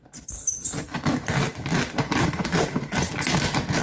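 A plastic pouch of dry cat food being cut open across the top with scissors, the plastic crinkling and crackling irregularly. It starts sharply about a third of a second in.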